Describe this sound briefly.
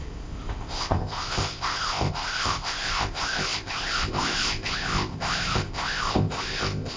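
Foam brush stroked back and forth over a stretched canvas, spreading varnish.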